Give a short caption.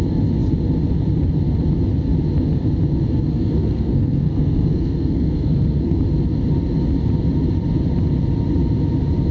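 Cabin noise of an Air Arabia Airbus A320 climbing after takeoff, heard from a window seat: a loud, steady jet-engine and airflow rumble.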